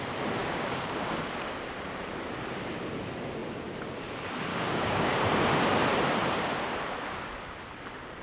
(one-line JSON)
{"title": "Chenggong Township, Taiwan - Sound of the waves", "date": "2014-09-08 10:04:00", "description": "Sound of the waves\nZoom H2n MS +XY", "latitude": "23.13", "longitude": "121.40", "altitude": "1", "timezone": "Asia/Taipei"}